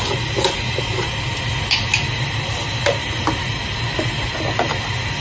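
Scattered light clicks and ticks, about a dozen at irregular intervals, over a steady low hum, from a cook working at a gas stovetop beside a steel saucepan of heating milk.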